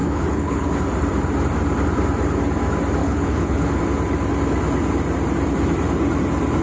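Pakistan Railways AGE-30 diesel-electric locomotive engine running close by: a loud, steady rumble.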